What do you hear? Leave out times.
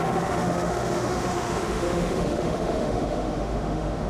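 Vintage farm tractor engines running as tractors drive along a road.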